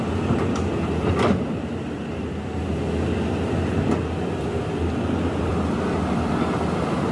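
Caterpillar hydraulic excavator's diesel engine running steadily at work. A sharp metallic clank comes about a second in, and a lighter one near the middle.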